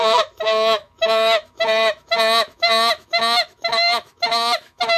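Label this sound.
goose call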